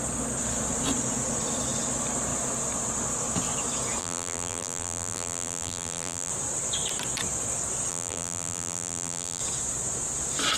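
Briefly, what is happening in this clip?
Insects droning steadily at a high pitch.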